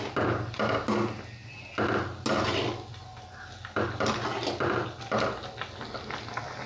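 A metal ladle stirring thick kheer in a metal pan, knocking and scraping against the pan in irregular strokes with short quiet gaps between them.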